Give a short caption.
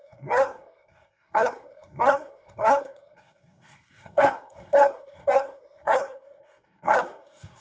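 A large dog barking at a kitten.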